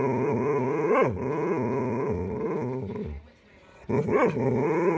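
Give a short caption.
Boxer dog vocalizing in a temper tantrum.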